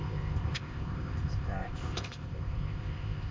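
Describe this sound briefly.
Tow truck engine idling with a steady low rumble.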